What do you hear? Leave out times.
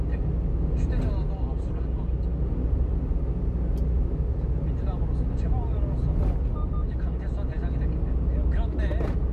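Steady engine and road rumble inside a 1-ton truck's cab at highway speed.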